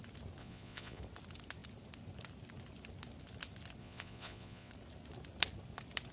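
Fire crackling: irregular sharp pops over a low, steady rumble, with one louder pop about two-thirds of the way through.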